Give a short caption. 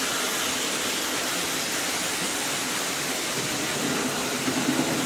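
Several Märklin H0 model trains running on the layout's metal track: a steady whir of small electric motors and wheels over the rails, with a constant hiss.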